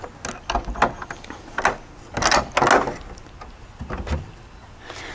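A hinged tongue-and-groove pine door on a home-built wooden smoker being unlatched and swung open, with a series of short latch clicks and wooden knocks. The loudest pair comes about two seconds in.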